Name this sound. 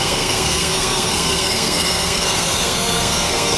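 farm vehicle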